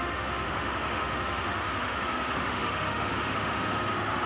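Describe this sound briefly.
Inside a bus driving on a rain-wet road: steady engine running and tyre hiss.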